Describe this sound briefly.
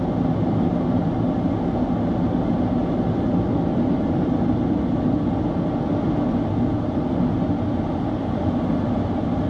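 Steady road noise heard inside a car's cabin on an interstate: a low, even rumble of tyres and engine.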